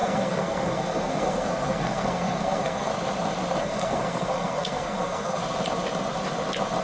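Eating sounds: quiet chewing of hot-pot vegetables close to the microphone, with a few scattered sharp clicks, over a steady low hum.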